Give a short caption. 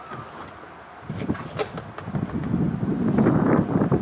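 Cordless drill driver driving screws into a garage door frame.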